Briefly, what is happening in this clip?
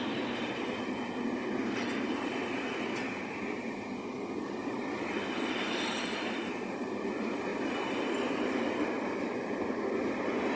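A train of heritage passenger coaches rolling past close by, a steady rumble of wheels on the rails.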